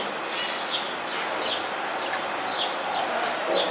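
Small birds chirping in the background, short high chirps repeating every half second or so over a steady outdoor hiss.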